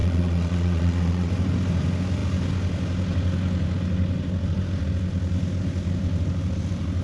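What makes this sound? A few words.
combine harvester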